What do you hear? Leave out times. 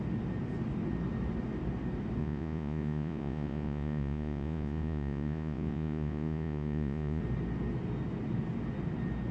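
A stationary NJ Transit Bombardier bilevel commuter train runs a steady low rumble.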